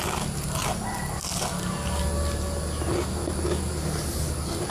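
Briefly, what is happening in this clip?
Crunching bites and chewing of a crisp pisang goreng (fried banana fritter).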